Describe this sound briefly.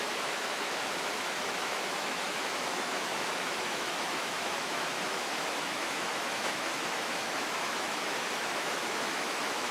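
Steady rush of a river's flowing water, an even hiss that does not change.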